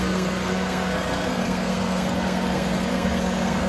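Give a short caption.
1999 Daihatsu Hijet Jumbo mini truck's 660 cc three-cylinder engine idling with a steady hum.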